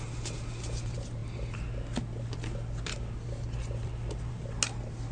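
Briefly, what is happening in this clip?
Football trading cards being flipped through and slid against each other by hand: faint scattered clicks and light rustling of card stock over a steady low hum.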